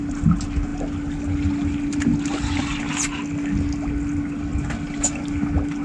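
Steady low hum of the boat's idling engine, with a few faint scattered clicks and knocks from the rod and reel as an angler fights a fish.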